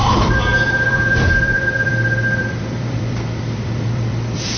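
Interior noise of a Korail class 351000 electric multiple unit, heard inside the passenger car: a steady low hum, with a thin steady high tone for about two seconds early on and a single click about one and a half seconds in. Near the end a louder hiss comes in suddenly over the hum.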